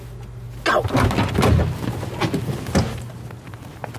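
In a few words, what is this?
car door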